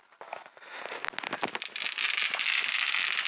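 A firework going off: one sharp crack about a second in, then a dense crackle of many small pops over a hiss that grows steadily louder.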